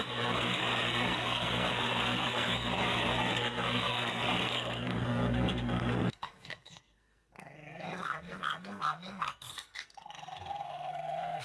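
A steady loud whirring with a low hum that cuts off suddenly about five and a half seconds in. Then a pug growls and grumbles in short wavering bursts.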